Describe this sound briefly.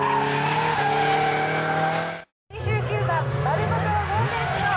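Drift cars sliding through corners, engines revving up and down under heavy throttle while the tyres squeal.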